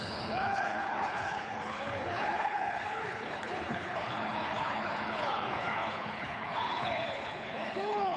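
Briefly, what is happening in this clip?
Live game sound in a gym: a basketball dribbling on a hardwood court, sneakers squeaking, and indistinct voices of players and spectators calling out, all echoing in the large hall.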